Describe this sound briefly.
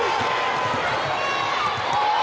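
Steady crowd hubbub in a basketball arena, with a few faint voices calling out and the soft knocks of a basketball being dribbled on the hardwood court.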